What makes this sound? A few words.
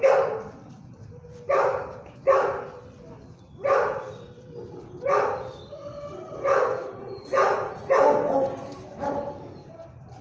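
dog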